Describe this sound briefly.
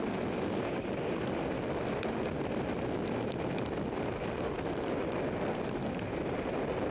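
Steady wind rushing over the microphone of a road bike's handlebar camera at about 35 km/h on a wet road, with scattered small ticks.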